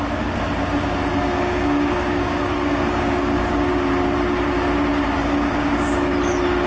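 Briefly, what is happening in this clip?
Cable-laying ship's engines and machinery droning steadily as it passes close by, a hum with several held tones over a low rumble.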